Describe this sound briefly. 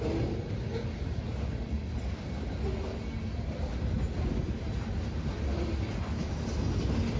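Covered hopper cars of a freight train rolling past.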